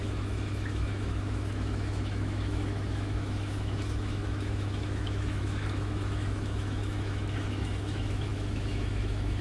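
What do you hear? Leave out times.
Aquarium sponge filters bubbling and trickling steadily in small betta tanks, over a constant low hum.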